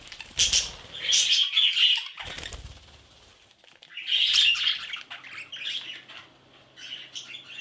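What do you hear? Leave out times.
Pet budgerigars chirping and chattering, with several short bursts of wing flapping.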